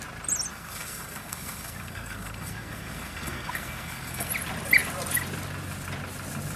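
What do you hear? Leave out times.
A vehicle engine idling with a steady low hum. Over it come a few short, sharp sounds as African wild dogs tear and chew at a carcass.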